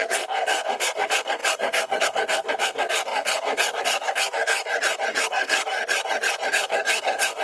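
A hand rasp filing wood with fast, even back-and-forth strokes, about four or five rough scrapes a second.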